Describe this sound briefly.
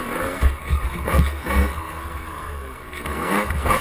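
KTM 85cc two-stroke dirt bike engine revving up and down over and over as the rider works the throttle along a twisting trail, with heavy wind rumble on the microphone and scattered knocks from the bike hitting bumps.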